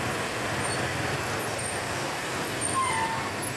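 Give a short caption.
Traffic noise from a jam of trucks, a bus and cars idling and creeping up a steep hill road: a steady low engine hum.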